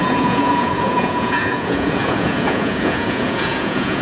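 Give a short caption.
A train of passenger coaches rolling past, steel wheels on rail.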